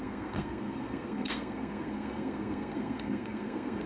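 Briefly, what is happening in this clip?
A metal spoon stirring and scraping a mix of cream and mayonnaise in a ceramic bowl, with a few sharp clinks of the spoon against the bowl.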